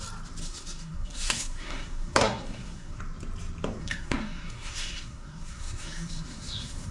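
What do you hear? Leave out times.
Salt being handled from a small plastic tub and sprinkled by hand into a pot of soup: irregular light rubbing and scratching of fingers and plastic. A steady low hum runs underneath.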